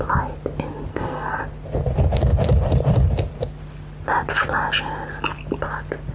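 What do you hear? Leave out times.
Long fingernails tapping and squeezing a bead-filled squishy ball held close to the microphone: many sharp nail clicks over soft rustling.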